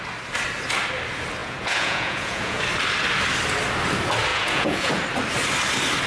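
Ice hockey play close to the boards: skate blades scraping the ice, with several sharp clacks of sticks and puck.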